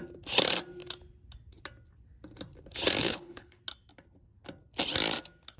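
Cordless drill run in three short bursts, about two seconds apart, with its bit in the centre of a go-kart wheel hub. Light metal clicks and clinks come between the bursts.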